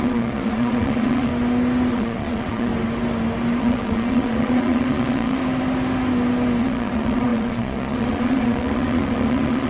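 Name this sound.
tram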